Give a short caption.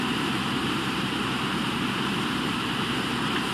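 JCB backhoe loader's diesel engine running steadily, a constant low machine noise with no marked revving or knocks.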